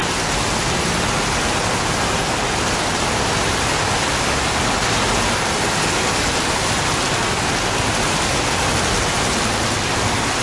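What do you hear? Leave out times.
Steady rain with low rolls of thunder.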